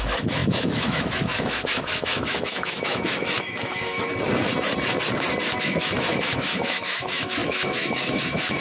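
Balloon pump pushing air into a clear bubble balloon stuffed with smaller balloons, in quick, even whooshing strokes.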